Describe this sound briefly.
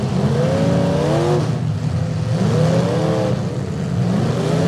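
Several demolition derby pickup truck engines revving hard at once, their pitch rising in repeated sweeps as the trucks shove and ram, with occasional bangs of metal hitting metal.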